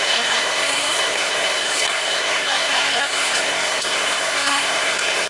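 Steady hiss with a faint high whine, and a few light ticks and scrapes of a small paintbrush working oil paint on canvas. The hiss changes abruptly near the end.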